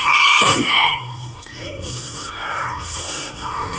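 A rooster crows once, about a second long, at the start; it is the loudest sound. Softer noisy slurping of noodles follows.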